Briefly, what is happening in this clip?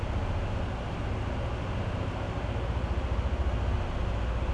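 Steady low rumble of a vehicle on the move, road and engine noise with no distinct events.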